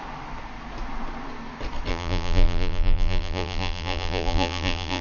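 Fine hobby saw blade sawing through a resin casting block to free a small resin part, the wet resin scraping under the blade. Quiet scraping at first, then about two seconds in loud, quick back-and-forth strokes, about six a second.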